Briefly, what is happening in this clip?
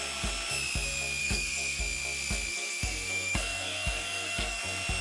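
DeWalt electric drill driving a homemade plywood drum sander, its motor whining high and steady. The pitch sags briefly each time a board is pushed under the sandpaper drum.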